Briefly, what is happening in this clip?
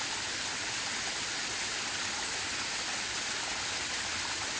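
Steady rushing of running water from a forest stream, even and unbroken throughout.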